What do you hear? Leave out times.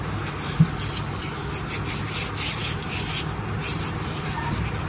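Close handling sounds over a low steady room hum.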